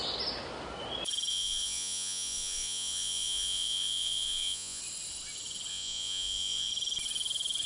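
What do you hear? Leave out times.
Chorus of insects chirping.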